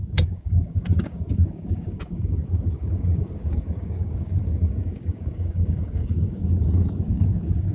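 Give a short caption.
City traffic heard from a moving taxi: loud street and engine noise.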